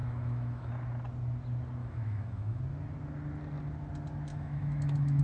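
Pair of macaws preening each other, with a quick run of soft beak clicks near the end, over a steady low hum that steps up slightly in pitch about halfway through.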